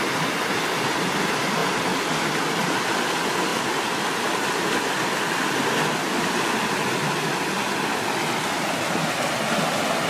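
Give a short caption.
Shallow rocky river rushing over stones: a loud, steady rush of running water, churned by a person wading and swimming through the current.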